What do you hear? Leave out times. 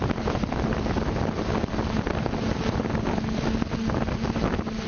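Multirotor drone's propellers running with a steady hum of unchanging pitch, heard from the drone's own camera, with wind rushing and gusting on its microphone.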